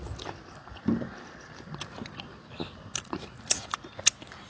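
Close-up chewing and crunching of crispy pork cracklings, with scattered crisp crunches and a few sharp, loud cracks in the second half.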